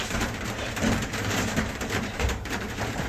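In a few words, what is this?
footsteps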